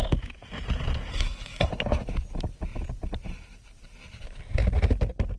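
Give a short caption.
Creek water rumbling and gurgling, heard muffled through a GoPro's waterproof housing held underwater.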